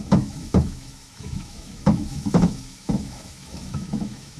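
Wooden spatula stirring and scraping chicken and tomato masala in an aluminium pot, knocking against the pot about six times at irregular intervals, over a steady sizzle of frying in oil. This is the bhuna stage, with the tomatoes being fried down with the chicken.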